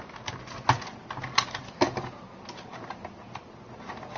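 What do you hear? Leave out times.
Irregular small plastic clicks, taps and rattles of wiring connectors and a circuit board being handled inside an opened robot vacuum.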